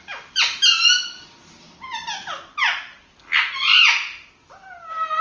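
Ringneck parrots squawking at each other in an argument: a run of loud calls, each sliding down in pitch, coming in bursts roughly once a second.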